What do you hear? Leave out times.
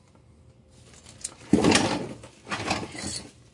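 Steel driveshaft half being handled and fitted into the transmission, with scattered metal-on-metal clinks, knocks and scrapes against the car's underside.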